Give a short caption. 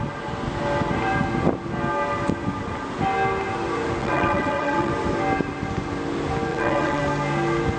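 Several church bells of Telšiai Cathedral ringing together in a continuous peal, their different pitches overlapping and struck again and again.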